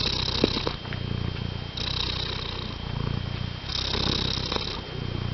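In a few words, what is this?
cat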